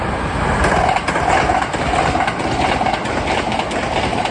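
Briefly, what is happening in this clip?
Hankyu 1000 series electric train passing through the station at speed without stopping.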